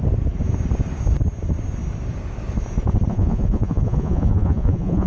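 Wind buffeting the microphone on a moving Gotway electric unicycle, mixed with rumble from its tyre rolling over asphalt, swelling and easing in gusts.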